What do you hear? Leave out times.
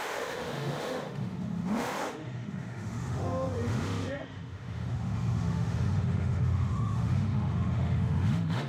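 Monster truck engine revving hard, its pitch climbing and falling over and over, with short drops each time the throttle is let off.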